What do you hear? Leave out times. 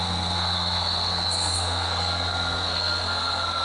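Steady chorus of insects in the woods, an even high trill that pulses finely without a break. Beneath it runs a low steady hum that slowly fades.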